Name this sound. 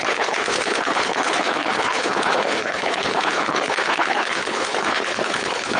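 paintball marker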